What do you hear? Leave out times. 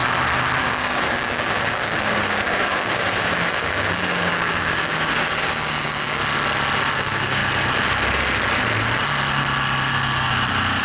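BMW R1200S's boxer twin engine at full track pace, its note rising as it accelerates through the gears and falling on the overrun, over heavy wind noise on the microphone.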